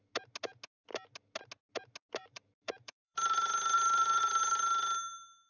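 A run of about a dozen short, sharp clicks at an uneven pace, then a steady bell-like ring for about two seconds that fades out, then one more click.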